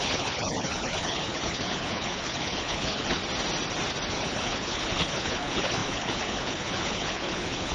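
Steady rushing noise of Yosemite Falls and wind, with a few brief low thumps near the end.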